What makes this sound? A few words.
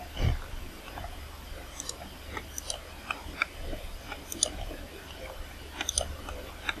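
computer mouse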